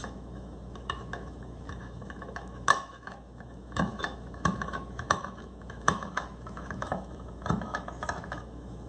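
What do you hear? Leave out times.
A Victorinox Swiss Army knife's stainless-steel can-opener blade being levered around the rim of a steel can lid, cutting it open.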